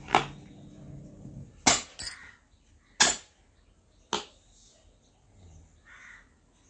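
A toddler's hand slapping the plastic tray of a baby walker: five sharp smacks in the first half, two of them close together.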